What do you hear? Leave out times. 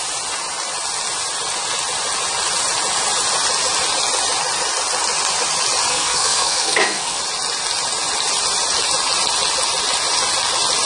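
Ground onion, garlic and green-chili paste sizzling steadily in a hot pan.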